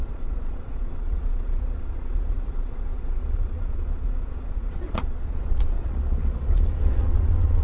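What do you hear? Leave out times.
Semi-truck's diesel engine heard from inside the cab.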